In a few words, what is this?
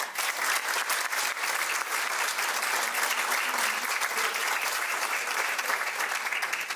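applause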